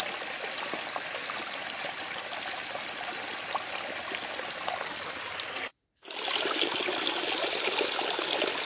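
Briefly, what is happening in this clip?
Steady rushing noise like running water.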